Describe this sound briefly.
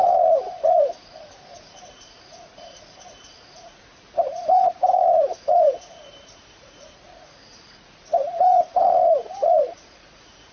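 Spotted dove cooing.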